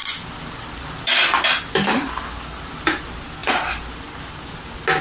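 Metal spoon scraping and stirring in a square nonstick pan as canned green peas are mixed into a simmering tomato-based stew. It makes several separate scrapes, the loudest about a second in.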